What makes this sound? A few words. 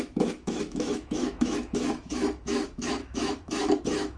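scrubbing brush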